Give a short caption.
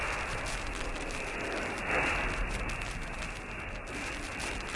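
An explosion setting off a large fireball.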